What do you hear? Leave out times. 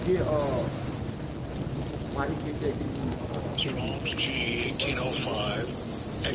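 Steady rain falling on a wet street and pavement, an even hiss, with brief, indistinct murmured voices now and then.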